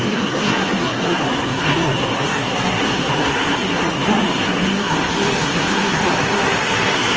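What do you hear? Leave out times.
Rail train of small dollies carrying quarter-mile strings of welded ribbon rail rolling steadily past, an even noise mixed with falling rain.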